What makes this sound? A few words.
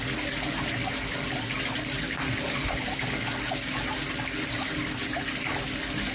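water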